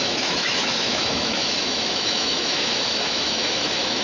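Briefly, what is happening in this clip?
JR East 205 series electric train running, heard from the driver's cab.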